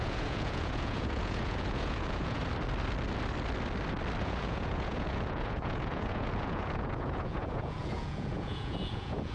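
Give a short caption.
Motorcycle riding at speed: steady wind noise buffeting the microphone, with engine and road noise beneath.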